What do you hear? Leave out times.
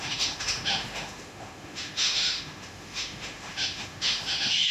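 A small flock of budgerigars chattering and warbling. It starts as scattered chirps.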